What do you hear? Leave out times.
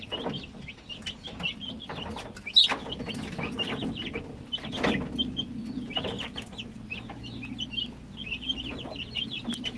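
Several rabbits crunching and chewing grain feed from a metal dish: a run of small irregular clicks.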